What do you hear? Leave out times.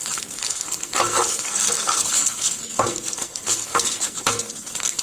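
Cubed potatoes being tipped into a parchment-lined foil baking pan and spread over chicken by hand: irregular clicks, scrapes and crinkling of paper and foil.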